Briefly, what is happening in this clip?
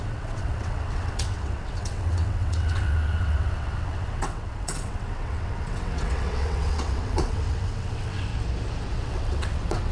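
Scattered small clicks and taps of a hand screwdriver and metal screws as the top plate screws of a Fleck 5600 control valve are driven down, over a steady low hum.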